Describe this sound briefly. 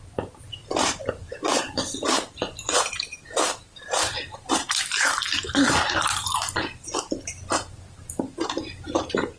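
Close-up chewing of crisp raw onion slices.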